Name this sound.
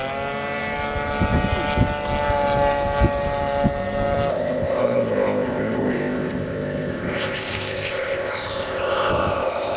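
model plane engine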